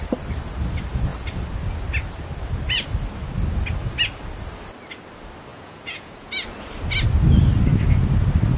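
Small birds calling in short, sharp chirps, one every second or so and sometimes in quick pairs, over a low rumbling background. The background drops away abruptly about halfway through, then the chirps return and a louder low rumbling noise comes in near the end.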